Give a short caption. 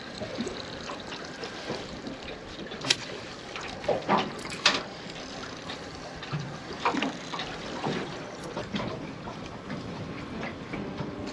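Sea water lapping and slapping against the hull of a drifting boat, a steady wash of small waves.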